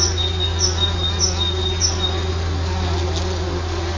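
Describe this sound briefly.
Bumblebees buzzing steadily at the entrance of a commercial bumblebee hive box as workers crawl out and take flight.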